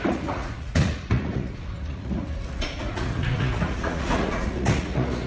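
Heavy thuds and knocks aboard a ship's bridge rolling in a storm, over a steady rush of wind and sea. The two loudest thuds come about half a second and a second in, with smaller knocks after, and the sound cuts off abruptly near the end.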